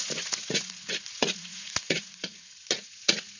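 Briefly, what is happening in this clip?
Minced garlic, chili and sliced lemongrass sizzling in hot oil in a wok, with a metal spatula scraping and clacking against the pan as they are stir-fried. The clacks come in quick irregular runs with short pauses between them.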